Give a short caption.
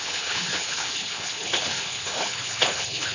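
Eggs frying in oil in a wok, sizzling steadily, with a metal spatula scraping and knocking against the pan now and then.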